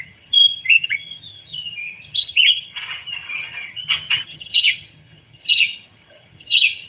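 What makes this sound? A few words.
magpie-robin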